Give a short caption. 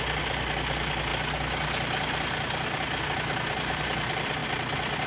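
Kenworth semi truck's diesel engine idling steadily.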